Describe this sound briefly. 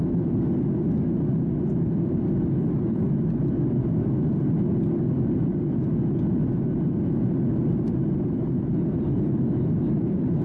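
Steady rushing jet cabin noise of a Boeing 737-800 in flight, airflow and its CFM56 engines heard from inside the cabin.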